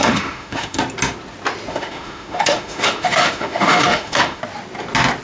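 Irregular plastic clicks and knocks, about nine in all, as a controller circuit board is worked down into a plastic weatherproof enclosure.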